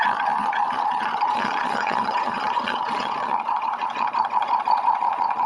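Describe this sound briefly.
Cummins ISC inline-six diesel just after starting.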